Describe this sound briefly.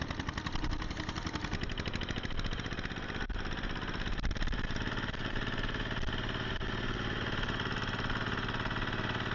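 Single-cylinder diesel engine of a Kubota two-wheel walking tractor running steadily under load as it hauls a trailer of rice sacks through mud and water.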